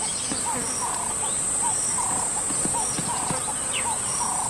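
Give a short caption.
Steady, high-pitched insect chorus drone.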